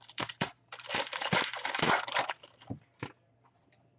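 Basketball card pack's wrapper crinkling and tearing as it is opened and handled, with a few sharp clicks. The crackling is densest from about one to two and a half seconds in, then dies away.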